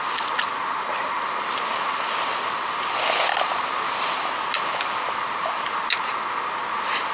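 A few brief sharp clicks and taps of hands handling gear, a tripod-mounted camera among it, over a steady faint outdoor hiss; the loudest click comes late on.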